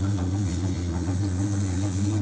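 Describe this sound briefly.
Electric potter's wheel spinning with a steady low mains-type hum.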